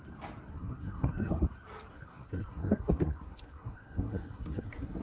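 Emergency vehicle siren cycling in a fast yelp, its pitch sweeping up and down several times a second, with gusts of wind rumbling on the microphone.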